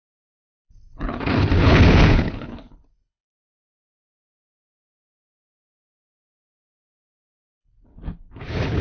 Sound effects > Natural elements and explosions
rock impact shake texture sound 01032026
sound recording of reese's pieces explosive texture sounds.
avatar, rock